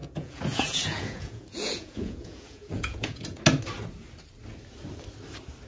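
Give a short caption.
Handling noise in a pigeon loft: irregular rubbing, knocks and clicks on wooden cage fittings.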